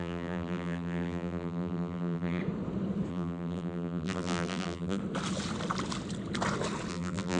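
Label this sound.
water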